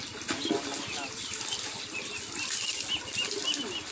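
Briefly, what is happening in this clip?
Water splashing in several short bursts as it is poured from a bucket over a bicycle.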